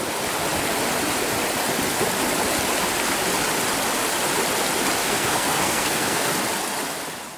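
Mountain stream rushing over rocks in a steady wash of running water, fading out near the end.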